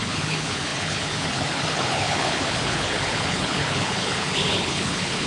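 Steady background noise: an even hiss over a low rumble, with a brief faint high-pitched tone about four and a half seconds in.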